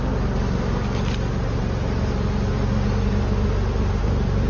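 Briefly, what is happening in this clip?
Honeybees from an opened hive buzzing in a steady, even drone.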